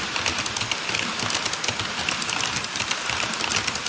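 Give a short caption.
HO scale model trains running on the track: an E5 shinkansen model and a container freight train, their small metal wheels clicking and rattling over the rails in a fast, dense, steady clatter with a hiss underneath.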